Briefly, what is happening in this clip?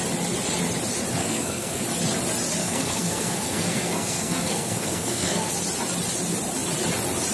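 Ice-cream bar wrapping machine and conveyor running: a loud, steady mechanical din with a strong hiss, a low hum and faint scattered clicks.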